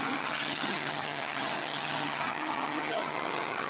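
Street traffic: a car driving past, with engine and tyre noise that swells a little around the middle.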